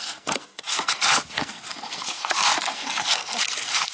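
Packaging of a Panini Prizm basketball blaster box being torn open and its foil card packs handled, a dense run of crinkling and tearing.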